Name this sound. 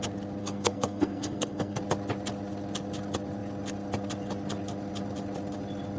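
knife chopping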